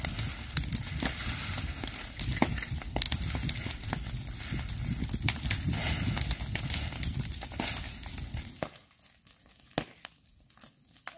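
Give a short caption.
Dry grass and brush burning, crackling and popping with many sharp snaps.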